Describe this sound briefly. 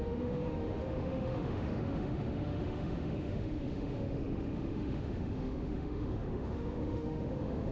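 BMW S1000RR inline-four sport bike engine pulling at cruising speed, its note rising and falling gently as the rider rolls the throttle through the curves. It plays over a steady low rush of riding noise.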